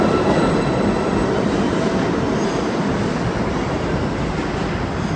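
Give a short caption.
R160A subway train pulling into the station and slowing to a stop: a steady rumble of wheels on track that swells as the cars pass and eases off as it stops.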